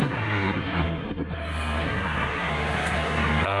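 Road traffic going by on a multi-lane road: a steady low hum of passing vehicle engines and tyres.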